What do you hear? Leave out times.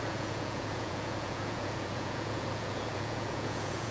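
A steady mechanical rumble, like a running vehicle engine: a low, even hum under a broad hiss that does not change.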